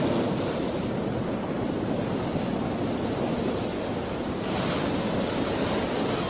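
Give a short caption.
Ocean surf: waves washing onto a shore in a steady wash of noise that swells and eases slowly.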